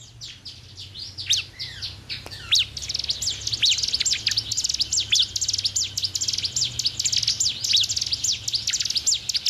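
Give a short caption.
Ciblek (bar-winged prinia) singing a long, rapid, high-pitched run of chirps and trills.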